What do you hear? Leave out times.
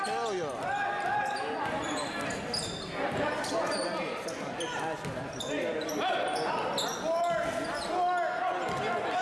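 Basketball game in a gym: a ball dribbling on the hardwood floor, with voices of players and spectators shouting, echoing in the large hall.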